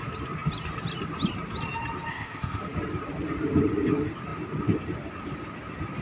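Passenger train running along the track, heard from an open coach doorway: a steady rumble of wheels on rail with irregular knocks and a faint steady high tone, swelling louder for a moment about four seconds in.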